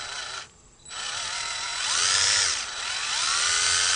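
Cordless drill with an 11/64 bit drilling a pilot hole through a plastic kayak backband ratchet strap. The motor whine rises and falls in pitch as the speed varies, with a short break just before a second in.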